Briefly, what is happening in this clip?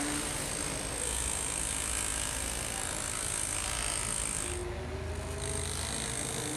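Crane engine running under load as it hoists a concrete track slab on chains.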